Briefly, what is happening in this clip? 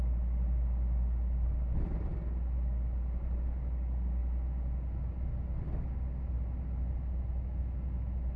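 Hino Rainbow HR city bus heard from inside the cabin, its diesel engine running with a steady low drone whose engine tones shift as the bus drives.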